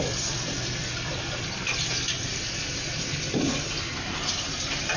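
Water running from a bathroom sink tap, starting suddenly and then running steadily, with a couple of light knocks.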